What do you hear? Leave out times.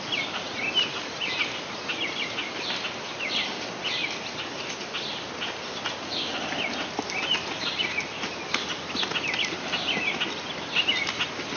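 Hoofbeats of a Quarter Horse gelding moving under a rider on soft arena sand, with a steady run of short, high chirps throughout.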